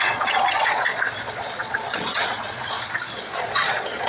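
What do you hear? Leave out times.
Thin egg-and-potato curry boiling in a metal pan, with a spatula stirring it and scraping and clicking against the pan.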